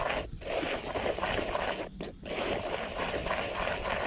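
Hands stirring and rubbing dry powdered fishing groundbait in a plastic bowl: a steady gritty rustling and scratching, with brief breaks about half a second in and just after two seconds.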